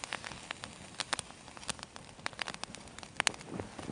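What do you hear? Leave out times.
Wood fire crackling in a small box camp stove, an irregular run of sharp pops and snaps.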